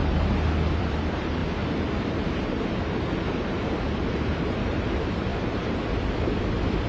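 Muddy floodwater rushing fast down a street, a steady rush of noise.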